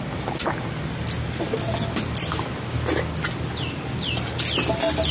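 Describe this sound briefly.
Soft eating sounds: irregular wet clicks and smacks of chewing and of fingers mixing rice and curry on a banana leaf.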